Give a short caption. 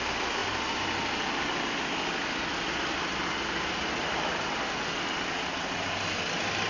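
Steady motor-vehicle noise.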